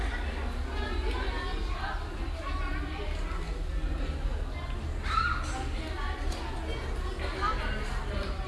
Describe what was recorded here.
soundmap: refrath/ nrw, schulhof, morgens, kinder auf fahrrädern, schritte, gespräche, project: social ambiences/ listen to the people - in & outdoor nearfield recordings